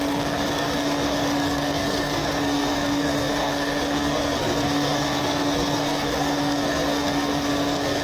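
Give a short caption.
Twin-engine FPV model airplane in flight, heard from its onboard camera: the motors run at a steady pitch, a hum with a thin high tone over an even wind rush.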